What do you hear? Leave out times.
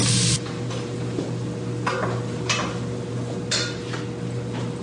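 Kitchen cooking sounds.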